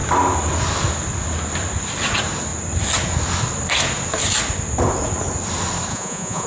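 Putty knife scraping wall putty along a door-frame edge and clicking against the hand plate as it is reloaded, with a few sharp clicks, the loudest about three and a half seconds in. A steady high-pitched whine runs underneath.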